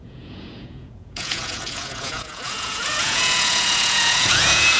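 Cordless brushless drill with a 5/64-inch bit boring a pilot hole into the end of a wooden chair leg, so that a nail-on glide can go in without cracking the leg. The drill starts suddenly about a second in and gets louder about a second later. Near the end its motor whine climbs in pitch, and then it stops abruptly.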